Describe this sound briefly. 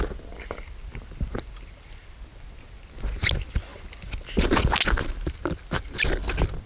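Water sloshing and splashing around a camera held at the surface, with irregular knocks and splashes from handling it at the waterline and a low rumble underneath.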